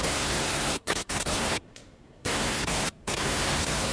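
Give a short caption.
Television static hiss from a set with no signal.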